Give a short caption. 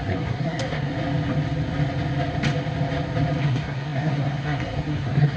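Miele PT 5136 tumble dryer running.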